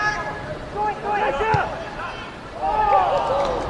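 Footballers' voices shouting and calling across the pitch, the words unclear, loudest about three seconds in. One short knock comes a little under halfway through.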